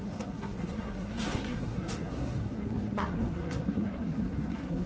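Tram running along its track: a steady low rumble of wheels on rail, with a few sharp clacks every so often.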